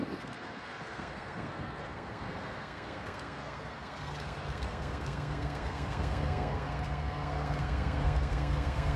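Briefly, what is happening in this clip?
Diesel-hauled freight train running by, with a steady low engine drone over rumbling wheel and rail noise.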